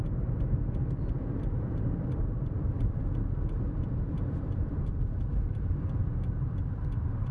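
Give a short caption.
Toyota RAV4's 2.0-litre petrol engine with CVT heard from inside the cabin while driving at road speed.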